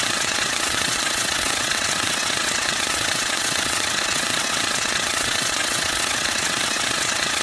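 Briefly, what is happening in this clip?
Canon EOS-1D X Mark II DSLR firing a continuous high-speed burst: its mirror and shutter clatter in a rapid, even, unbroken rattle.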